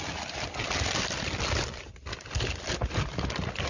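Plastic packaging bags crinkling and rustling as a hand rummages through them, with a brief lull about two seconds in.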